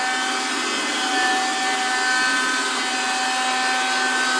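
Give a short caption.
Small robot vacuum cleaner running steadily across a hard wooden floor: a constant motor and fan whine with a few steady high tones over the suction noise.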